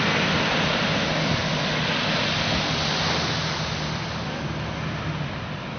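Steady rush of ocean surf with wind on the microphone, easing a little near the end.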